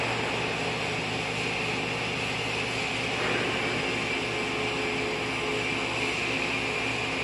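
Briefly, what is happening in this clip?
Toshiba TMD-13 CNC vertical boring mill running under power.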